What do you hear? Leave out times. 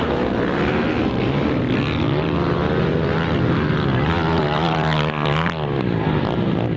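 Several motocross dirt bikes racing, their engines revving up and falling back in overlapping rising and falling pitches.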